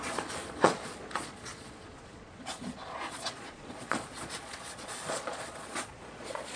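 Model train cars being handled in a polystyrene box tray: scattered light knocks and clicks of plastic bodies against the packaging, with soft rustling between them, the sharpest knock about half a second in.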